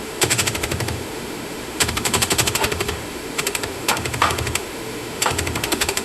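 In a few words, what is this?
clicking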